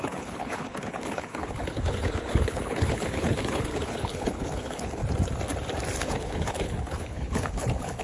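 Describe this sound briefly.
Radio-controlled 4x4 scale crawler driving over loose gravel, stones crunching and rattling under its tyres.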